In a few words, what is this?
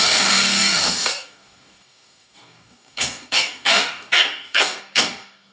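cordless drill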